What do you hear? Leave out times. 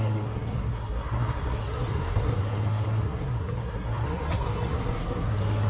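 Semi truck's diesel engine running under load as the truck pulls away through the gears, heard from inside the cab: a deep, steady rumble that eases off briefly a few times.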